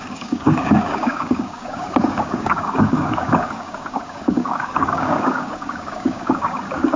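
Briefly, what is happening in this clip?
Water rushing and gurgling against a kayak's hull as it moves down a riffly stream.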